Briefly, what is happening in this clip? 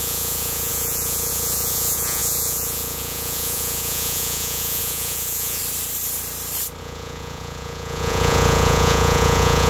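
Compressed air hissing out of the hose of a Campbell Hausfeld 20-gallon, 2 HP air compressor, with two short breaks in the flow.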